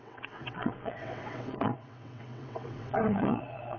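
Two sharp knocks about a second and a half apart, with faint rustling of handling, over a steady low hum.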